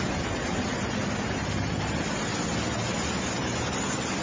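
Steady noise heard through a police body-camera microphone, with a low rumble that fits the patrol car idling beside it.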